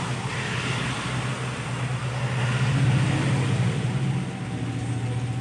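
Heavy rain falling steadily, with a strong low rumble underneath.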